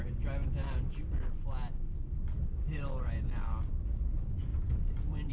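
A person talking in short phrases over a loud, steady low rumble.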